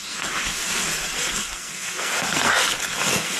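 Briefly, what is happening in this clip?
Rustling and handling noises with a few sharp clicks or knocks.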